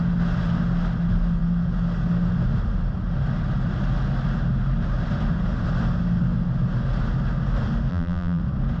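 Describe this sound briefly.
A car being driven at a steady pace: a continuous low engine drone with tyre and road noise, the hum swelling and easing slightly now and then.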